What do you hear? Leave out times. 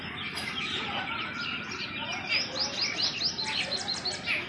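Many small birds chirping and twittering in a dense chorus of short calls.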